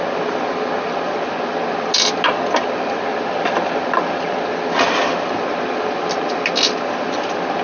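Scattered sharp clicks and light knocks of cordless phone handset parts (plastic shell and circuit board) being handled and set down on a desk, loudest a little over one and a half seconds in, over a steady background hiss.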